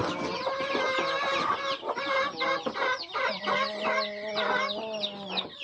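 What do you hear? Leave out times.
Domestic chickens clucking and calling.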